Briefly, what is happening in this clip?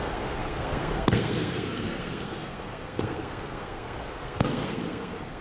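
Breakfall slaps on a gym mat as an aikido partner is thrown and lands.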